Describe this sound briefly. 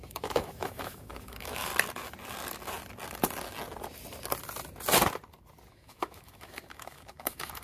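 A toy's plastic blister packaging being torn open by hand, crinkling and crackling with many sharp snaps.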